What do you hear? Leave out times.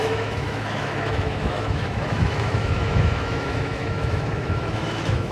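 Tractor engine running steadily as it pulls a Warwick tandem-axle grain trailer past over gravel, the trailer's wheels rolling on the stones.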